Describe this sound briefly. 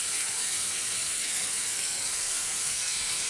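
Sliced onions and green chillies frying in oil in a steel kadai: a steady sizzle, with a spatula stirring them now and then.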